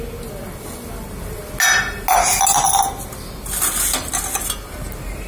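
Stainless steel utensils (tumblers, bowls and a plate) clinking and clanking together as they are handled. Two sharp clanks come about two seconds in, then a short run of clatter, and fainter clinks follow.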